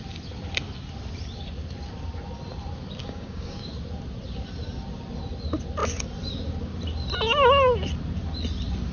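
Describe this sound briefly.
A cat meowing in short, wavering calls.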